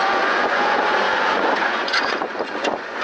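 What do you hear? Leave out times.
1953 Willys M38A1 jeep driving on a road.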